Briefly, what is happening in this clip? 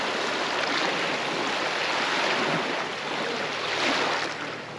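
Small waves on a lake lapping and breaking against a stony shore.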